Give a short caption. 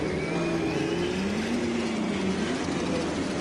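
Large-scale radio-controlled model Panzer II tank driving, its drive running with a thin whine and lower tones that fall and rise in pitch as it changes speed.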